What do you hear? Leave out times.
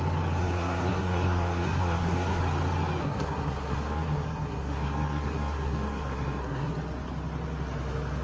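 Farm tractor's diesel engine running steadily under load while pulling a disc harrow, heard from inside the cab.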